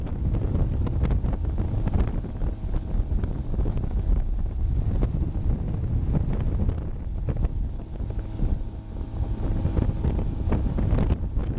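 Wind buffeting the microphone over the steady drone of a 19-foot Citation speedboat's 170-horsepower four-cylinder MerCruiser inboard-outboard engine, under way and pulling a water-skier. Faint steady engine tones show through the rumble.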